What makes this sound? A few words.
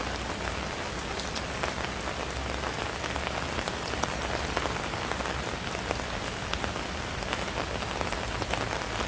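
rain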